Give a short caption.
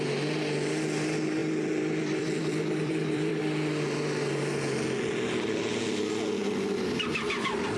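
Diesel pulling tractor's engine running flat out under load as it drags a weight sled, a loud steady drone held at one pitch.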